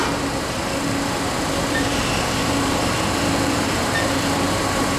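Steady mechanical hum of a powered-up Haas VF-3 CNC vertical machining center, with a faint tone that comes and goes about once a second.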